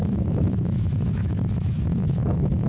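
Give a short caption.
Wind buffeting the microphone.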